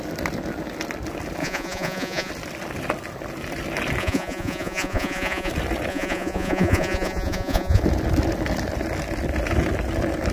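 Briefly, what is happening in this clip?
Tesla V2 electric unicycle rolling along a trail: a steady crackling rush of tyre noise on the path.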